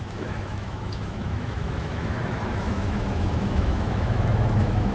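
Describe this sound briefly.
Steady rain falling, with a low hum underneath.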